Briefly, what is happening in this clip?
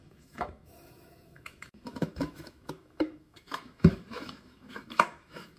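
Scattered light clicks, taps and rustles of plastic spice bottles and a disinfecting-wipes canister being handled and wiped down.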